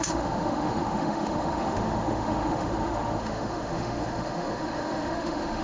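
Gas stove burner under a pressure cooker, burning with a steady rushing noise, with one sharp click about a quarter of a second in.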